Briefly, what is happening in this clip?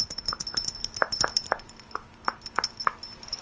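Small metal earrings jingling close to the microphone.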